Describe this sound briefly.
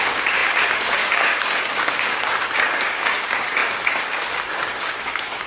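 A small group clapping their hands, the applause slowly dying away.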